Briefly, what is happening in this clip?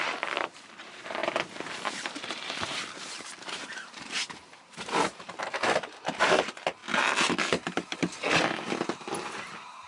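Heavy canvas tent door flap being pushed aside and handled, with irregular rustling and scraping of canvas and clothing close to the microphone.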